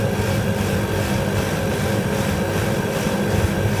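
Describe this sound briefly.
Refrigeration condensing unit running: the Copeland semi-hermetic compressor humming steadily with its condenser fans.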